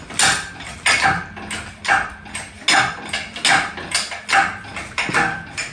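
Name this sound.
engine hoist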